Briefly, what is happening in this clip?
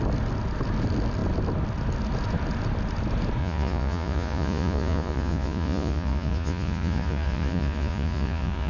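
Steady wind noise buffeting a bike-mounted camera's microphone while riding at speed with a road-cycling group, with road and tyre noise underneath.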